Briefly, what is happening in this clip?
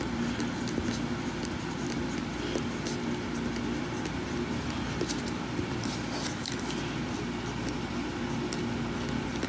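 Pen writing on a sheet of paper: faint scratches and small taps of the pen tip.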